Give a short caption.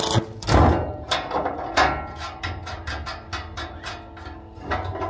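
Metalworking on steel.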